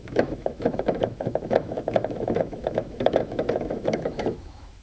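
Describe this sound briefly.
A 7/16 socket and extension knocking and clinking against the steel trunk lid of a 1967 Mercury Cougar as they are worked toward the trunk-lock nut. The sound is a series of sharp knocks and thunks.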